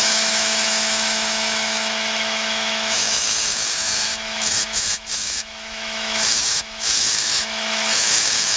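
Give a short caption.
Wood lathe running with a steady motor hum while a gouge cuts into the face of a spinning elm disc. The cut is a continuous hissing shear of shavings with a few brief breaks.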